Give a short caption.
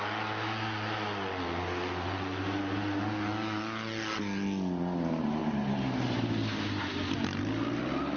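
Fiat 126p rally car's air-cooled two-cylinder engine driven hard, revving up and falling back again and again as it accelerates, lifts and shifts through the corners of the stage.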